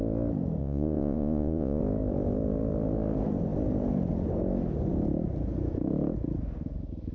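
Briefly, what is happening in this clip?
Dirt bike engines racing, revving up and down over and over as the riders work the throttle around the track.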